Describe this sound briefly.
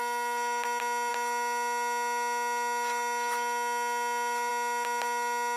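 Steady electrical hum of a wire-tip woodburning pen's power unit, one fixed buzzing tone with overtones, while the hot tip burns lines into the wood.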